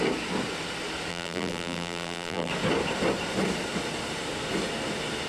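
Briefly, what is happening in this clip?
Steam train.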